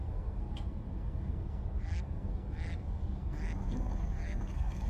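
A series of short, repeated animal calls, about one a second starting some two seconds in, over a steady low rumble. A thin, steady high whine joins about three and a half seconds in.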